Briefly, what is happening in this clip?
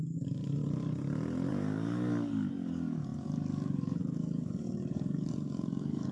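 Several small motorcycle engines revving hard on a muddy climb, their pitch rising and falling over and over.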